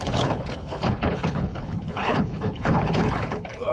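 A yellow Mr. LongArm extension pole scraping and knocking as it is slid out of a pickup truck's ladder rack, rubbing along the fiberglass ladder with a run of clatter and bumps.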